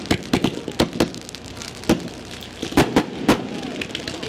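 Aerial fireworks going off: a rapid, irregular string of sharp bangs, about ten in under five seconds, as shells are fired and burst overhead.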